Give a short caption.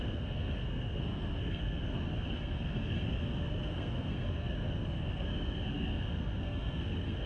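Motorcycle cruising steadily at road speed, heard from a handlebar-mounted camera: engine and tyre noise under heavy wind rush on the microphone, with a steady high whine over it.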